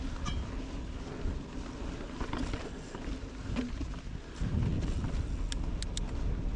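Mountain bike riding a dirt forest trail: wind buffeting the action-camera microphone over the rumble of tyres on the ground, with scattered clicks and rattles from the bike. The rumble gets louder about four and a half seconds in, and a few sharp clicks come shortly after.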